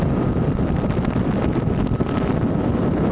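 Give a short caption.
Wind rushing over the microphone of a camera on a motorcycle riding at highway speed, with the steady drone of the Honda CB1000R's engine and tyres underneath. A faint steady whine comes and goes.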